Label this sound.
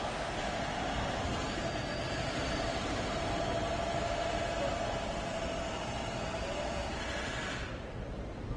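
machine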